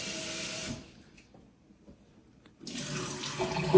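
Water from a pull-down kitchen faucet running into a stainless steel sink as something is rinsed under it. The water stops about a second in and starts again near the end, with a short knock at the very end.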